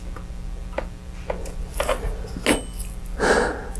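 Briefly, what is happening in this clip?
Light clicks and taps of a metal dental pick working inside a thin plastic fin fairing, pressing epoxy clay into the gaps around the fin.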